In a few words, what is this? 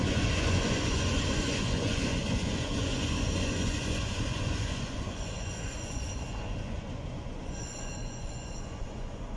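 diesel locomotive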